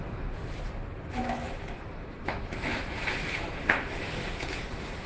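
Soft long-handled broom swishing across a hard floor in short strokes, with a few light taps and one sharper knock about two-thirds of the way through.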